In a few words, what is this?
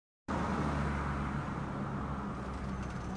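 car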